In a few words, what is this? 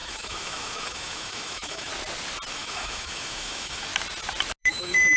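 dosimeter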